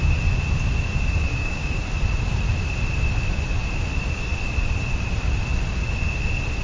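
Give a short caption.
Crickets trilling continuously at one steady high pitch, over a low rumble of rain and distant thunder.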